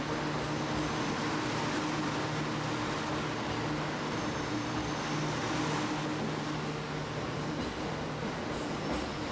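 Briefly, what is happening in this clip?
Cassiopeia sleeper train coaches rolling past along the platform, pushed from the rear by the locomotive as an empty-stock move: a steady rumble of wheels on rail with a low steady hum.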